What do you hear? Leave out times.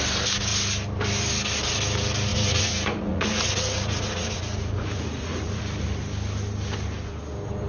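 Hand sanding the finished face of a hardwood serving tray after its coats of finish.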